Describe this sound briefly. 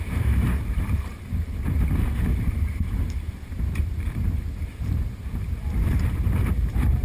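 Wind buffeting the microphone in gusts, a low rumble, with choppy bay water slapping against the boat's hull.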